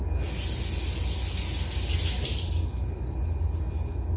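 Kitchen sink tap running for about two seconds, starting about half a second in, as an onion is rinsed under the water, then fading out.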